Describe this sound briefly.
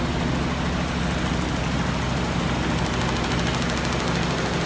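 Home-built crank-and-flywheel machine, driven by a 12 V electric motor, running steadily with a low mechanical hum.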